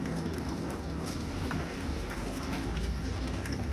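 Water running and trickling in a pedicure chair's spa basin, steady throughout, over a faint steady low hum.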